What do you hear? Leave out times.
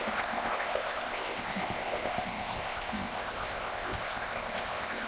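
Shallow creek water running over a rocky riffle.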